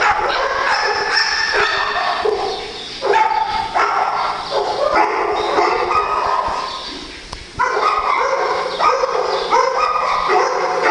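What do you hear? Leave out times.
A pack of dogs barking and yipping at play, many voices overlapping in a near-continuous din with a few short lulls.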